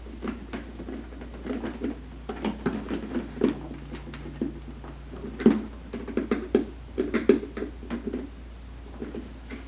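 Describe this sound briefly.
Irregular clicks, taps and rustles of thin plastic costume parts being handled while small bolts are driven in with a hand screwdriver.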